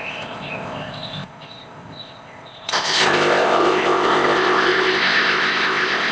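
Johnson 25 hp two-stroke outboard motor in a test barrel catches suddenly about two and a half seconds in and runs loudly, its pitch sagging slightly and then picking back up.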